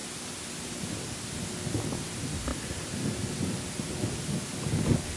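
Irregular low rumbling and rustling over a steady hiss, growing a little from about a second in.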